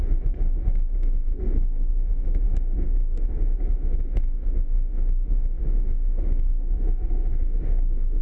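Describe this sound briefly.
Yamaha off-road vehicle's engine running steadily as it is driven over a rocky dirt trail, a constant low rumble broken by frequent short knocks and rattles from the bumps.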